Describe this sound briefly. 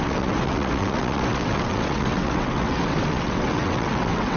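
Steady driving noise of a vehicle on the move, an even rush of road and wind noise with no distinct engine note.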